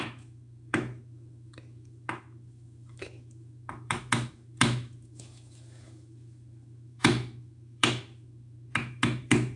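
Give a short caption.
A claw hammer tapping small wooden wedges into the sides of an electrical outlet box to hold it tight in the wall.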